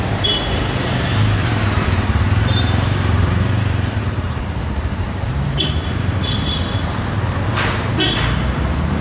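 City street traffic noise with a car engine running low and steady, and about five short horn toots spread through it.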